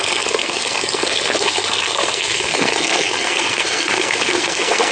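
Water pouring in a steady stream into a plastic tub of soapy water.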